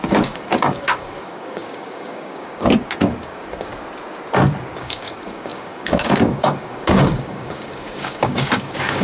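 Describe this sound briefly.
Car doors of a Kia hatchback being opened and shut as people climb in: a string of knocks and clatters.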